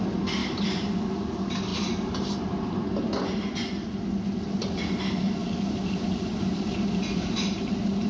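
A metal ladle and spatula clanking and scraping against a steel wok during stir-frying, in repeated short strokes. Under it the gas wok range keeps up a steady roar with a low hum.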